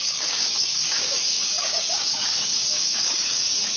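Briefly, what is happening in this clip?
A chorus of cicadas.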